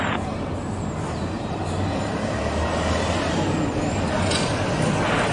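Boeing 767 airliner on low final approach, its twin jet engines giving a steady rumble and roar that slowly grows louder as it comes nearer. A brief burst of hiss comes right at the start.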